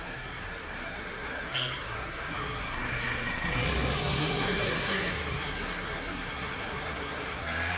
walking on the Road, Environmental sounds, Motorcycle sound, Traffic Sound, Binaural recordings, Zoom H4n+ Soundman OKM II
Taipei City, Taiwan, 6 February, ~18:00